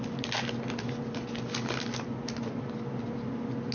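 Trading cards being handled and flipped through: a few short slides and taps in the first couple of seconds, then a single click near the end, over a faint steady hum.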